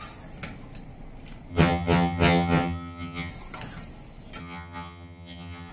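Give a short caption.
Metal spoon stirring rice in a stainless steel pot, scraping and knocking on the pot.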